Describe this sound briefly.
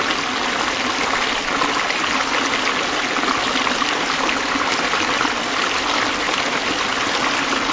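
Shallow water running over rocks: a steady, even rush and trickle.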